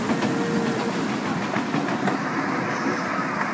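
Miniature 7¼-inch gauge steam train running along the track, heard from the passenger car behind the locomotive: a steady rumble of wheels on the rails with faint clicks.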